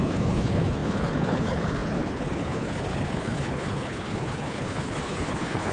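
Steady rush of river rapids and whitewater pouring over rock.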